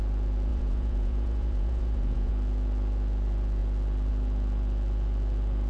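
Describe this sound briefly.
Steady low electrical hum with a ladder of evenly spaced overtones, unchanging throughout: mains hum picked up on the microphone line.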